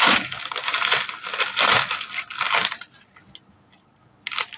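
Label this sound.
gift wrapping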